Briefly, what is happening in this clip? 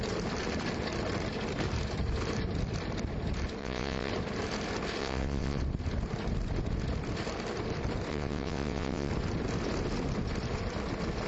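Wind buffeting the onboard microphone over the steady rumble of an engineless billy kart's wheels rolling fast on a gravel dirt road, with frequent jolts and rattles from the bumps.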